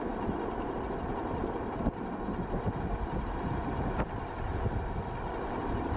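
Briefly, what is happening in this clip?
Wind buffeting the microphone of a moving e-bike over its tyre and road noise: a steady, loud rumble.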